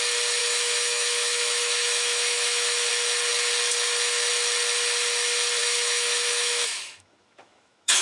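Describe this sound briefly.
Metal lathe running in back gear at its slowest speed during a screwcutting pass on a fine thread: a loud, steady whine with one strong tone.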